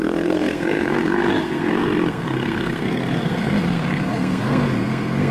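Enduro motorcycle engine working up a steep dirt track, its revs rising and falling unevenly. It starts just after the opening and runs at a fairly even level.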